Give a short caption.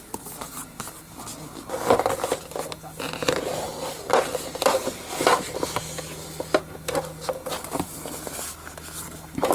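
Scissors cutting paper and cardstock, with the paper rustling as it is handled.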